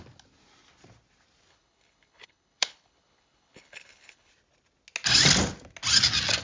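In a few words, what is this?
RC car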